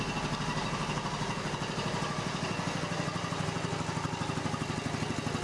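Quincy QR-325 two-stage air compressor running steadily, its pump making an even, rapid mechanical pulse.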